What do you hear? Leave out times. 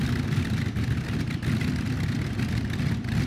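Allison V12 aircraft engines of a tractor-pulling tractor running loud and rough, at idle with a little throttle.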